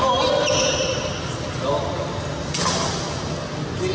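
Badminton players' voices echoing in a large indoor hall, with a single sharp smack of a racket hitting a shuttlecock about three-quarters of the way through.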